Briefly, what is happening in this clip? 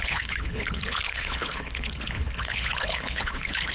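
Shallow seawater lapping and splashing right against the microphone of a camera held at the water's surface: a dense, irregular run of small splashes and trickles.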